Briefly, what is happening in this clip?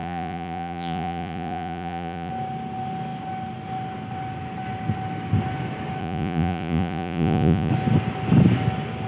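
Railway level-crossing warning alarm sounding one steady, unbroken tone while the barrier is down.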